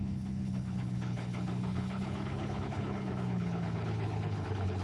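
Miniature 3/8-scale Case steam traction engine working hard under load on a sled pull, its exhaust beating up the stack, over a steady low engine drone that drops in pitch about four seconds in.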